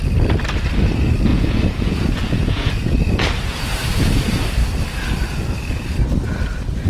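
Wind buffeting an action camera's microphone over the rumble of mountain bike tyres rolling on pavement, with a sharp click about three seconds in.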